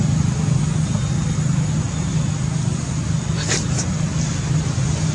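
Steady low hum under an even hiss, with two sharp clicks close together about three and a half seconds in.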